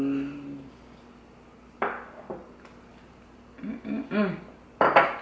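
A man's voice drawing out a low "ding" for about a second as two ceramic mugs touch in a toast. Then small taps, a murmured "mm", and a short loud sip from a mug near the end.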